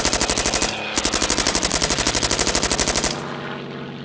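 Machine gun fire in two long rapid bursts, about a dozen rounds a second, with a brief pause about a second in, cutting off about three seconds in. A steady propeller aircraft engine drone carries on after the firing stops.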